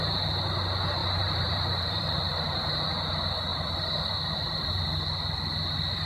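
Evening insect chorus, a steady high-pitched drone that never lets up, over a low steady hum.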